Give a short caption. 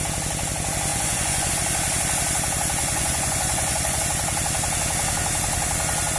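Engine-driven portable bandsaw sawmill running steadily, a low engine hum under a high hiss.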